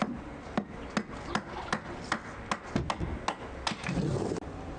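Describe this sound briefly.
Steel meat cleaver chopping kindling sticks on a concrete floor.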